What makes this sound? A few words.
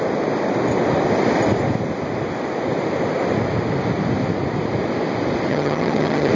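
ocean surf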